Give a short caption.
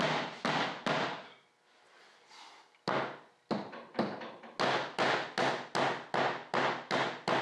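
Mallet tapping repeatedly on a thick fiberglass mold to pop the moulded fuselage half loose.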